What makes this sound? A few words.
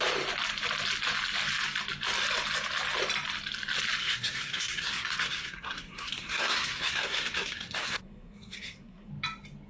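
plastic bag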